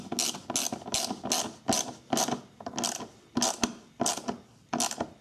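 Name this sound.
ratchet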